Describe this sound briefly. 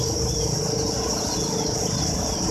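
Steady high-pitched trill of crickets or other insects, over a low wind rumble on the microphone.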